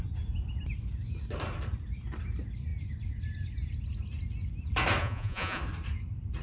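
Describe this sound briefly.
Metal roof panels being fitted.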